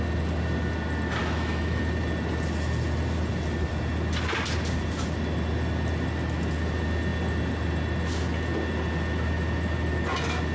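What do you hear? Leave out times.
Rear-loader garbage truck running steadily with a constant low hum and a steady high whine, broken by scattered metallic clanks and knocks.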